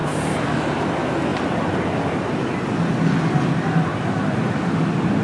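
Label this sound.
spray can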